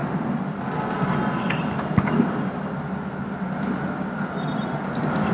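Light clicks of a computer mouse and keyboard while editing code, coming in a few short clusters over a faint steady hum.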